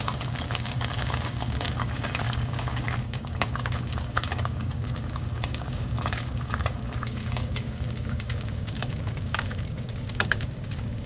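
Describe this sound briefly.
Pieces of houseki kintoki fish deep-frying in a wok of hot oil.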